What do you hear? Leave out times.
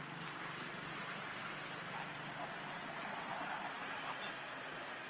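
Steady high-pitched insect drone, a single shrill tone held without a break.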